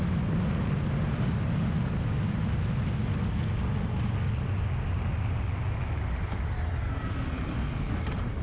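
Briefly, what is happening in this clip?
Motorcycle riding at highway speed, its engine running under heavy wind and road noise on the low-mounted camera.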